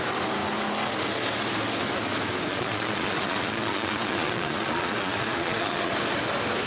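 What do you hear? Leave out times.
A pack of dirt-track race cars running at racing speed around the oval, many engines sounding at once. It is a loud, continuous din whose pitch keeps rising and falling as cars lap and pass.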